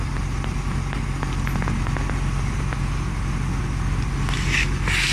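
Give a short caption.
Steady low mechanical hum.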